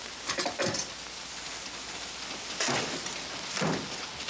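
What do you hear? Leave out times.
A railway compartment door being handled: a run of sharp knocks, clicks and clatters, about five in all.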